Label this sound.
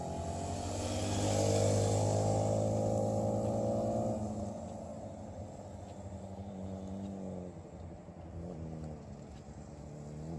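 motorcycle engine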